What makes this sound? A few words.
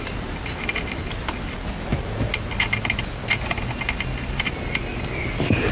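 wire handling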